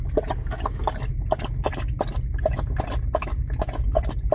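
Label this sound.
dog drinking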